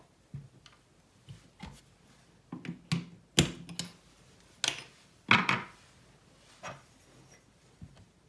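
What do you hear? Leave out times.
Clicks and clatters of an Oras mixer tap being taken apart: a screwdriver on the lever, and the chrome handle, cap and other small parts knocking against the tap and being set down on the ceramic basin.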